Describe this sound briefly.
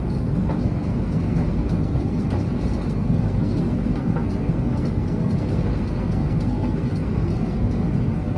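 Electrolux tumble dryer running, its drum turning with a load of clothes: a steady low rumble with a few light sharp clicks.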